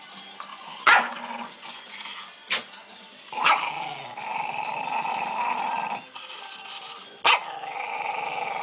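Angry Yorkshire terrier growling to guard her new bed, with four sharp barks about one, two and a half, three and a half and seven seconds in, and long unbroken growls between them.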